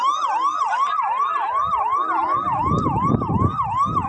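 Emergency vehicle siren in a fast yelp, its pitch swooping up and down about three times a second. A low, rough noise comes in underneath about halfway through.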